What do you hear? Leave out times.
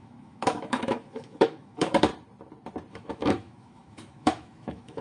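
Plastic food container being closed.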